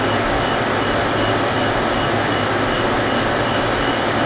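Steady machine noise: an even hiss with a low hum underneath, unchanging throughout.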